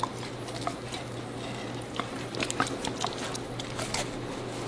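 A dog licking and biting at a slice of watermelon: an irregular run of small wet smacks and clicks from its mouth on the juicy flesh.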